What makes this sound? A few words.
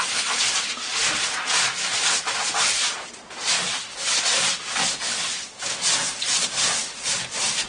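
sweeping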